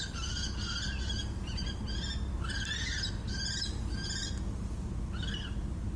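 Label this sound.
kestrel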